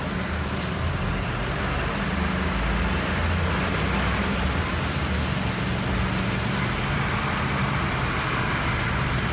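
Steady heavy rain, with cars passing on the wet road: a low engine rumble runs throughout, and tyre hiss swells and fades across the middle.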